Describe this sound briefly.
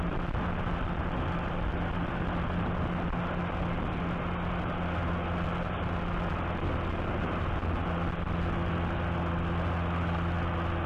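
John Deere 7710's 8.1-litre six-cylinder diesel engine running steadily and loudly under heavy load, pulling a deep single-furrow plough through the soil.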